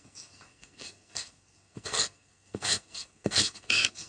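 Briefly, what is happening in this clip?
Black felt-tip marker drawing on lined notebook paper: short scratchy strokes that start and stop.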